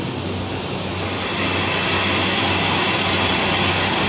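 Steady background room noise: a low, even hum with a faint hiss.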